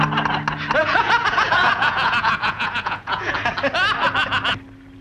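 Several men laughing together, breaking off suddenly near the end.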